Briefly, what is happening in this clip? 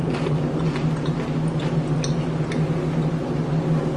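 Two people chewing cookies and cream Pocky biscuit sticks: faint, scattered crisp crunches and clicks over a steady low hum.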